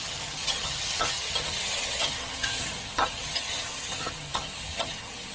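Chopped garlic and fermented soybean paste sizzling in hot oil in an aluminium wok, stirred with a metal wok spatula that scrapes and clicks against the pan about every half second to a second.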